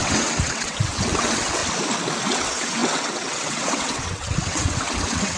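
Steady rushing hiss of flowing river water, with irregular low rumbles and a few faint knocks.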